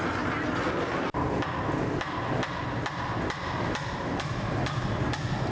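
Hammer blows on a building site, struck at a steady pace of about two a second. They begin just after a brief dropout a second in, over a steady rushing background noise.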